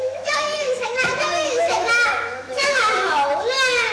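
Young children's voices, loud and continuous, with pitch that slides up and down.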